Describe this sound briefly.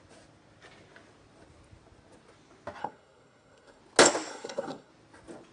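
Thin metal heat shield being pried down off its mounting studs and pulled free.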